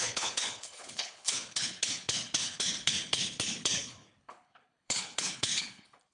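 Hammer driving a steel chisel into a stone window sill in quick repeated blows, about four a second, with two short pauses. It is chipping the sill free of the wall to test how far it is set in before demolishing it.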